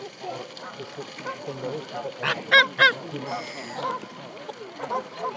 Rambouillet, France - An hour close to the birds on the Rondeau lake
During the winter period, waterfowl were hungry. Intrigued by their presence in large numbers on the waters of the Lake Le Rondeau, near the Rambouillet castle, I recorded their songs for an uninterrupted hour. Since they were hungry, they solicited all the walkers. We hear them a lot. The recording is quiet on this new year day and really provokes the sound of a lullaby.
We can hear : Mallard duck, Canada goose, Eurasian Coot, Domestic goose, Blackhead gull, Homo sapiens.